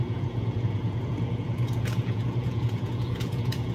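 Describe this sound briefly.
A steady low mechanical hum from a running kitchen appliance, over the faint hiss of a pan simmering on the stove.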